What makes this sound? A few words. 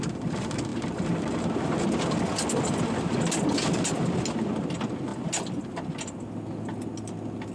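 vehicle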